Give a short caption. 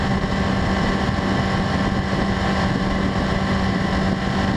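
2015 BMW S1000RR's inline-four engine running at a steady highway cruise, a constant hum with wind noise.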